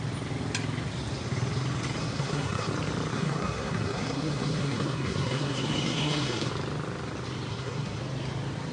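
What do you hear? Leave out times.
Roadside traffic with engines running: a steady low hum under a wash of street noise.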